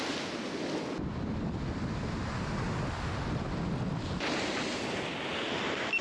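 Gulf surf breaking and washing up the beach, a steady rushing noise, with wind buffeting the microphone and rumbling more heavily for a few seconds in the middle.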